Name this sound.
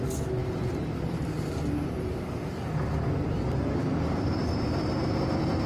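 bus engine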